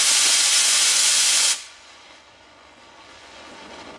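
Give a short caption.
Black-powder Estes model rocket engine burning, a steady, even rushing roar.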